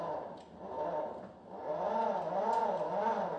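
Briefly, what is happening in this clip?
Electric motor of a Carolift 6900 wheelchair-loading crane running as it hoists a powered wheelchair into a car's boot.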